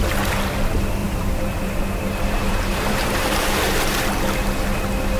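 Ambient lake-water sound: a gentle wash of lapping water with a low steady hum beneath it, the wash swelling a little in the middle.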